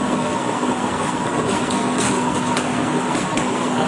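Busy fish-market ambience: a steady mechanical hum under a constant wash of noise, with scattered short sharp clicks and knocks from fish and ice being handled.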